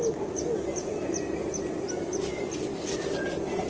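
A small bird chirping: a quick, evenly spaced series of short high chirps, about three or four a second, over a steady low background noise. There is a brief click at the very start.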